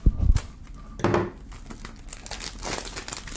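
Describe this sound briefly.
Shrink-wrap foil on a CD jewel case being slit with a blade.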